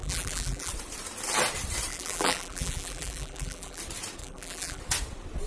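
Plastic snack packet crinkling and rustling as it is handled, in several short bursts, over a low background rumble.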